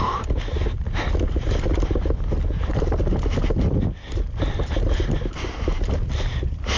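Mountain bike, a Norco Range, ridden fast downhill on a dry dirt trail: tyres rumbling over dirt and roots while the bike clatters with constant irregular knocks, heard close up from the on-bike camera. The noise drops off briefly about four seconds in, then resumes.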